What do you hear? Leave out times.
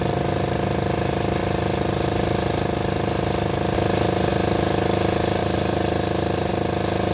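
Air-cooled diesel generator running at a steady speed with an even hum.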